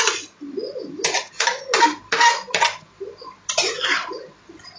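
Metal spatula scraping and clacking against a wok while tossing a batch of rice vermicelli. There are about eight short strokes, several in quick succession from about a second in and a couple more near the end.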